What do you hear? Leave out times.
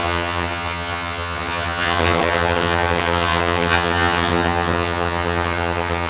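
Waterside ambience.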